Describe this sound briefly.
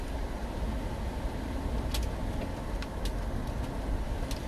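Steady low rumble of a Mercury Grand Marquis's V8 engine and tyres on a wet road, heard inside the cabin.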